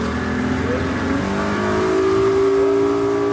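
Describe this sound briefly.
Speedboat's outboard motor accelerating.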